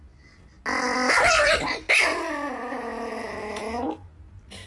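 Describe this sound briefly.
Dog-like growling and whining vocal calls, three in a row.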